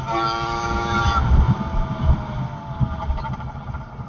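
110cc two-stroke bicycle engine running at high revs with a steady buzz that drops out briefly just after the start. About one and a half seconds in, the throttle eases off and the pitch falls slowly. An uneven low rumble runs underneath.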